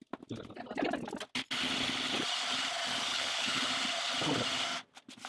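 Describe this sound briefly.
Braun electric hand mixer beating soft butter and erythritol into a thick creamed mass.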